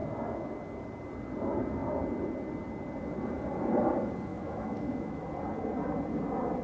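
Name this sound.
road traffic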